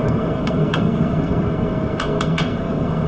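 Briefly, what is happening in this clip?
A metal utensil clinking against a cooking pot.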